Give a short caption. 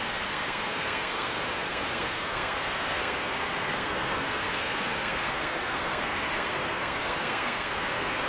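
Airflow and propeller wash rushing over the onboard camera microphone of a Cularis electric motor-glider in flight.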